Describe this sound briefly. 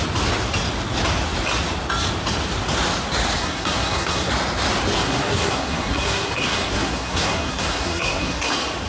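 Auto rack freight cars rolling by: a steady low rumble from the wheels, with a constant run of clicks and clacks over the rail joints.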